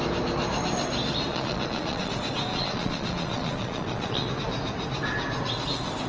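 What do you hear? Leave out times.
Insects trilling.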